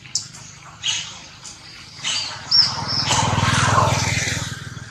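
Birds chirping: several short, high chirps, the loudest just before halfway, with a low rumble that swells and fades over the second half.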